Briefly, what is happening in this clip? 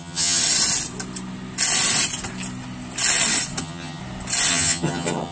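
Manual chain hoist being hauled by its hand chain.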